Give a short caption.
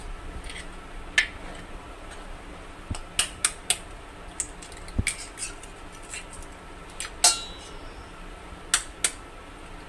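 Eggs being cracked open with a table knife over a glass bowl: sharp taps of the blade on the shells and light clinks of knife and bowl, coming in scattered clusters.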